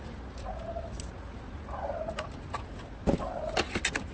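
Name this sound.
airsoft rifle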